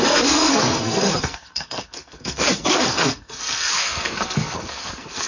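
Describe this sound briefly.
Canvas wall-tent door flap rustling and rubbing as it is handled and pulled open.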